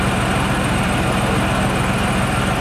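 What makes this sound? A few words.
engine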